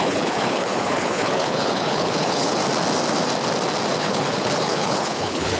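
Waves breaking in heavy surf: a steady rushing noise.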